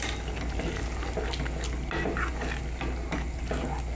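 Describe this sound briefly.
Steady sizzling of cooked-down seasoning in a metal pot as cooked white beans are added and stirred in with a wooden spoon, with a few sharp knocks of the spoon against the pot.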